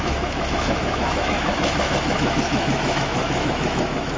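A motor vehicle's engine running steadily, deep and even.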